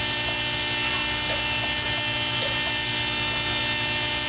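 Steady electrical mains hum with hiss, carried on the audio of an old videotape recording.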